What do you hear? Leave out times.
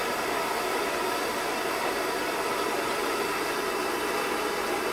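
Cartridge gas blowtorch burning steadily, its flame a continuous rushing hiss as it heats a brass rod.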